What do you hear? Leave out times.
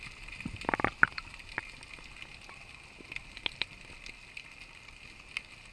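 Water gurgling and sloshing, with a handful of short, louder bursts of water noise and scattered clicks.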